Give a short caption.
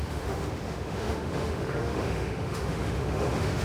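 New York City subway train running on the rails, a steady rumble of wheels and motors.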